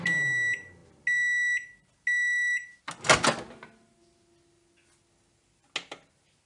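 Microwave oven running with a steady hum that winds down, then three long high beeps about a second apart as the timer reaches zero. A loud clunk follows, the door opening, and a couple of faint clicks near the end.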